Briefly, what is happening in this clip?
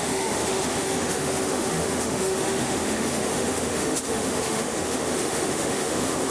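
35mm film projector running: a steady mechanical clatter and whir from the film transport, with a steady hum underneath.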